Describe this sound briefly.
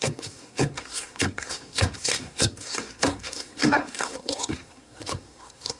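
White slime being poked, stretched and pressed by hand, giving dense, irregular crackles and pops.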